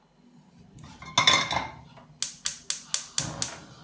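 A metal wok clanks down onto a gas hob's pan support, then the hob's spark igniter clicks six times, about four a second, as the burner is lit.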